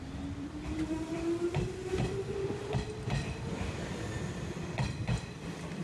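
Hanshin Railway 7861-series 'Akadō' red-bodied electric train pulling away from the station. Its traction motors whine, rising in pitch as it accelerates over the first four seconds. Three pairs of clacks from wheels crossing rail joints come through, the last about five seconds in.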